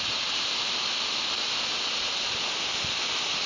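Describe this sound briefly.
Waterfall splashing down over rock cascades: a steady, even rush of falling water.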